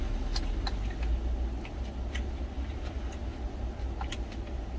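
Wooden spoon clicking and scraping against a small stainless steel food container as rice is stirred into kimchi broth, a few scattered sharp clicks over a steady low rumble.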